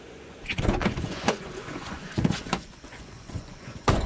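Several irregular knocks and thumps over a steady low rumble, a cluster about a second in and two more after two and a half seconds.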